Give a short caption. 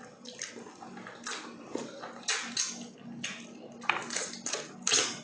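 Close-miked eating sounds: wet chewing and lip smacking as saucy stewed meat and rice are eaten by hand.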